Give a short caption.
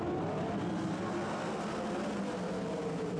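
A pack of 360 winged sprint cars racing past, their V8 engines running at high revs, with several engines overlapping and their pitches swinging up and down as the drivers work the throttle through the turn.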